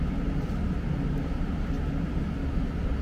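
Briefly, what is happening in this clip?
Steady low hum of city traffic, vehicle engines running.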